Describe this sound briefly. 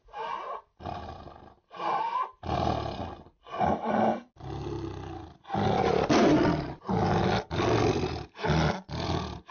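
Big cats roaring and snarling in a quick run of short, choppy calls.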